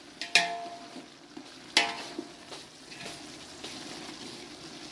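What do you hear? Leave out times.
Meat, potatoes, cabbage and capsicum sizzling as they fry in a large metal cooking pot, while a metal spatula scrapes and knocks against the pot's sides as the mix is stirred.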